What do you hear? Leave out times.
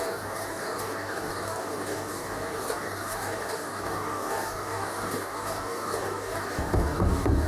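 Steady background noise of metal being cut up for scrap, with a low mains-like hum.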